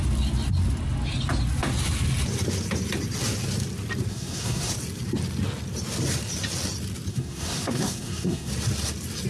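Road traffic passing by the stall, its low rumble dropping away about two and a half seconds in. Scattered light knocks and plastic crackles come from guavas being picked off the shelf with a plastic-gloved hand.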